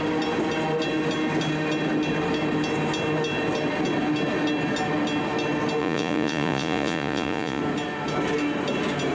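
Freight train of tank cars rolling steadily past at close range: loud, continuous running of steel wheels on the rails, with steady ringing tones over it.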